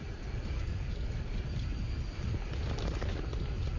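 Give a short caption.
Mountain bike rolling fast down a dirt trail: heavy wind rumble on the microphone with tyre crunch and the rattle and knock of the bike over bumps.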